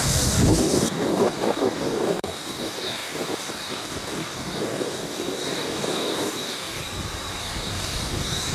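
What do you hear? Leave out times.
Wind buffeting the microphone in gusts with a low rumble.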